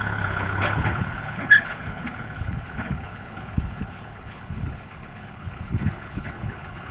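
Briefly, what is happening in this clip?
Kubota tractor's diesel engine running as it pulls away towing a trailer loaded with rice sacks, with a steady whine over the engine note.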